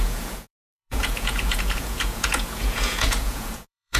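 Computer keyboard keys pressed in a quick, irregular series of clicks, starting about a second in, over a low steady hum.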